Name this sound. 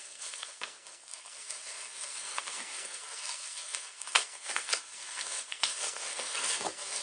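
paper packaging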